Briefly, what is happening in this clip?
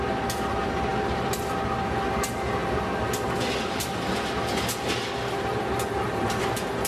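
General Electric diesel locomotive rolling slowly past, its engine running steadily with a thin steady whine on top.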